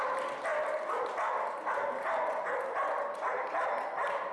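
A dog barking over and over in a steady run, about three barks a second.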